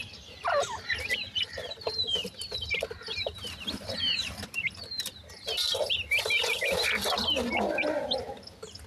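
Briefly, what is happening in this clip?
Three-month-old francolin chicks calling with many short, high, falling chirps and soft clucks all the way through while they peck at dry soil, with scattered light taps and scratches.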